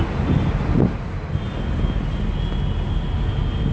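Steady road and engine noise of a moving car, heard from inside the back-seat cabin.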